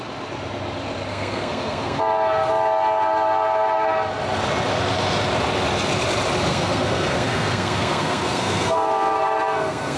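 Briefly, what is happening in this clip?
CSX diesel freight locomotive's air horn sounding a chord in three blasts, long, short, long, over the growing rumble of the approaching diesels: a grade-crossing warning.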